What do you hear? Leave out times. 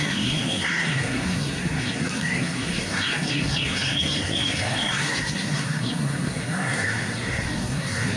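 Birds calling over and over, with quick chirping trills higher up, above a steady low hum of background noise.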